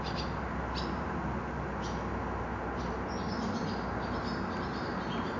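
Small birds chirping, then a run of short high warbling notes from about halfway in, over a steady low rumble of a distant approaching electric train.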